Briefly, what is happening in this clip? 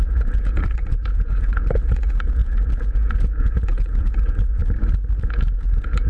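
Mountain bike rolling over a rough, overgrown dirt track, with a steady heavy low rumble of wind buffeting the action camera's microphone and many small clicks and rattles from the bike and grass brushing past.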